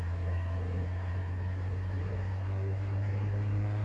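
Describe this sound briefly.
In-cabin drone of a Seat Leon Cupra R's 1.8-litre turbocharged four-cylinder at a steady cruise, mixed with road and tyre noise.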